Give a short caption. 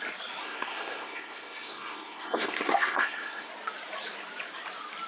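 Sticks clicking and knocking against stream-bed stones.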